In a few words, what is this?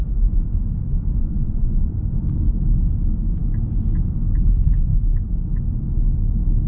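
car interior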